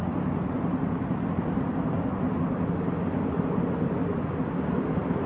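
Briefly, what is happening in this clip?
City traffic: cars driving past close by, a steady wash of tyre and engine noise.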